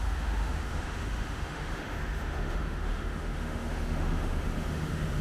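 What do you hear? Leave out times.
City street traffic.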